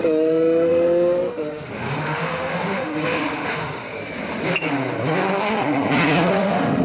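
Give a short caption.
Rally cars driven flat out on a gravel stage. An engine revs up.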